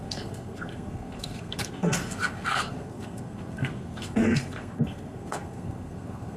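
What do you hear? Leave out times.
Chalk writing on a blackboard: scattered taps and short scraping strokes, bunched in clusters.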